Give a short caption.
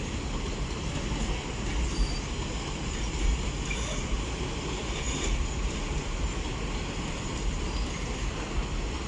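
A train of open coal wagons rolling past on station tracks: steady running noise of steel wheels on the rails.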